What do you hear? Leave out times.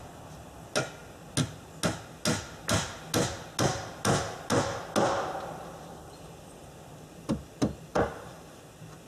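A hammer drives nails into wooden roof boards.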